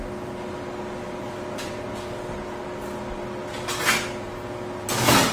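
A steady electrical hum, then two short bursts of scraping or rustling handling noise near the end, the second louder and longer.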